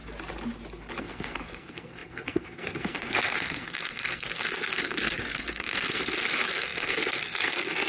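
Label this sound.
plastic wrapper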